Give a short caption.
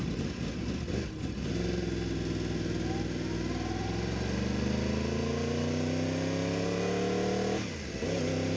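Yamaha R1's crossplane inline-four engine heard onboard, pulling away and accelerating onto the track: the engine note climbs in pitch through each gear and falls back with the throttle, with about six sharp breaks at the upshifts and throttle lifts.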